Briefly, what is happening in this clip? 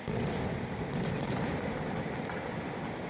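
Aerial firework shells bursting.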